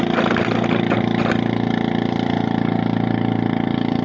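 Small boat engine running steadily, with a few sharp clicks and knocks in the first second and a half.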